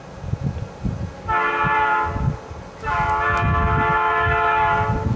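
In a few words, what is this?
train horn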